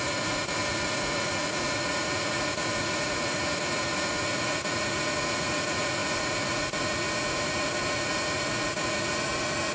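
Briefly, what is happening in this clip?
Heavily distorted, digitally effects-processed audio: a loud, harsh, steady hiss with a stack of tones that slowly rise in pitch throughout.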